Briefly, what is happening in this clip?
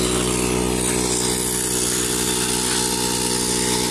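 A machine motor running steadily, a constant hum that does not change in pitch.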